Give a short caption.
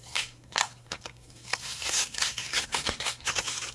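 Clear plastic blister packaging of a diecast model car being pried and torn open off its card.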